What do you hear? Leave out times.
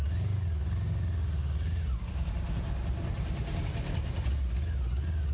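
Motorcycle engine running while riding slowly through town traffic.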